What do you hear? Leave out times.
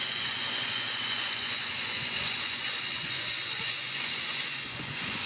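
Pontiac Grand Prix GT's 3.8-litre V6 idling, with a steady loud hiss of air and Seafoam being sucked into an open vacuum line. The engine stalls without a finger over the line.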